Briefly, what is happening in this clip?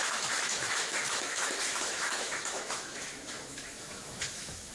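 A group applauding.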